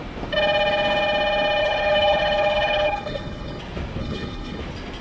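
A steady, buzzing warning tone at a railway platform, held for about two and a half seconds from about half a second in, then cut off. Station background noise runs under it.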